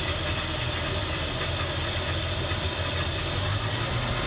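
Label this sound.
boat engine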